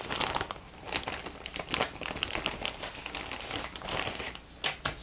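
Frosted plastic zip bag crinkling and rustling in irregular sharp crackles as it is handled and opened.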